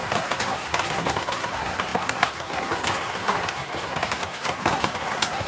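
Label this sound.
rain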